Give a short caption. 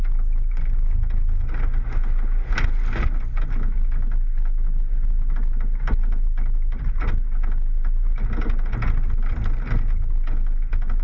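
Wind buffeting and road noise on a hood-mounted camera as a vehicle drives a gravel road: a loud, steady rush with a deep rumble and scattered sharp ticks.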